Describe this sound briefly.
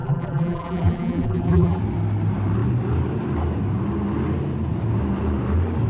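Grave Digger monster truck's supercharged V8 engine running loud and revving.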